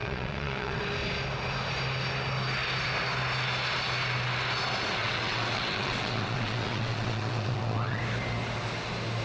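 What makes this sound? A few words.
jet airliner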